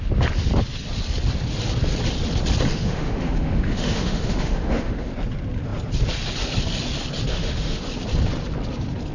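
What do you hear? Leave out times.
Mountain bike riding fast down a rough dirt trail.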